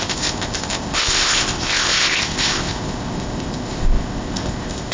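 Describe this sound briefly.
Foil trading-card packs (2021 Panini Prizm Football) being torn open and their wrappers crinkled, in a series of short rustling bursts with brief pauses between them.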